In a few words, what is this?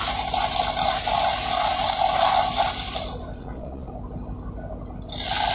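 chain hoist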